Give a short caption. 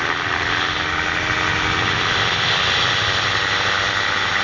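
Dominator gyroplane's pusher engine and propeller in flight.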